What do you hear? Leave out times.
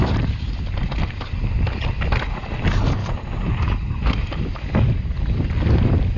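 Mountain bike ridden down rough dirt singletrack: tyres rolling over dirt and roots with frequent rattles and knocks from the bike, under steady wind rumble on the camera microphone.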